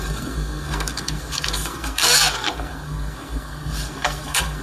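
Industrial shredder driven by a geared DC wheelchair motor, running with a steady low hum and scattered clicks as its cutters start to bite into a strip of HDPE milk-jug plastic. A louder burst of crunching noise comes about two seconds in.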